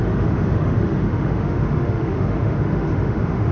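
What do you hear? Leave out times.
Steady cabin noise of an Airbus A220-300 in flight, from its Pratt & Whitney PW1500G geared turbofan engines and the air rushing past the fuselage.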